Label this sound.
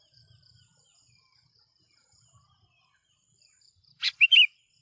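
bulbul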